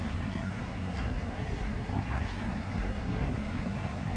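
Steady low rumble of a night train running, heard from inside the carriage.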